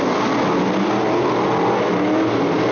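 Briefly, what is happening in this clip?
A field of sport mod dirt-track race cars with V8 engines running laps together. The combined engine note swells and falls away in slow sweeps as the pack goes around the oval.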